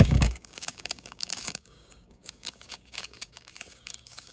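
Foil wrapper of a Pokémon booster pack crinkling and tearing as it is opened by hand: a loud crackle at the start, then lighter crinkling and rustling.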